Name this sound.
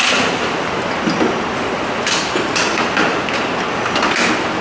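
electric screwdriver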